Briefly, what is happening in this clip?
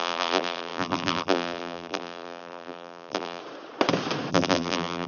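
Aerial firework shells bursting one after another with crackling.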